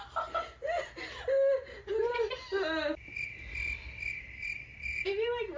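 Girls laughing and giggling with short vocal bursts, then a thin, high, steady tone swelling about three times a second for about two seconds, before the laughing sounds start again near the end.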